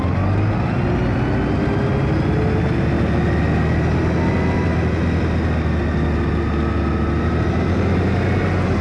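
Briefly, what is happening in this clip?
Neoplan N4426/3 Centroliner double-decker's Mercedes-Benz OM 501 LA V6 diesel and Voith DIWA 864.3E automatic gearbox, heard close up at the gearbox hatch, pulling under load.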